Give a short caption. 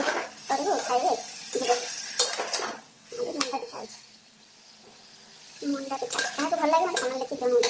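A spatula stirring and scraping chopped bell peppers frying in a steel kadai, with clinks against the pan and a faint sizzle. The scraping comes in two bouts.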